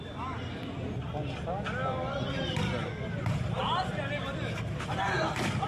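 A volleyball struck sharply twice, about two and a half and three seconds in, the second hit the louder, over scattered shouts and calls from the crowd and players.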